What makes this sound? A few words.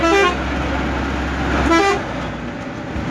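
car horn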